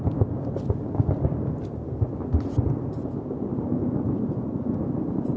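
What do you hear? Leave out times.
Fireworks going off: many sharp pops and bangs, some in quick runs, over a continuous noisy background.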